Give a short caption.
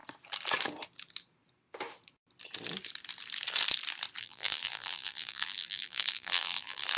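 Plastic wrapping of Panini football card packs and boxes crinkling and tearing as they are opened by hand.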